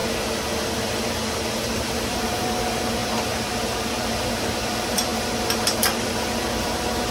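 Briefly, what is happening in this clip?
Steady machine hum with a few fixed pitches.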